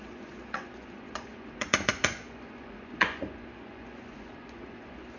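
A cooking spoon knocking and scraping against a granite-coated pan as a liquid stew is stirred. There are a few scattered clicks, then a quick run of about five taps two seconds in, and one louder knock about a second later.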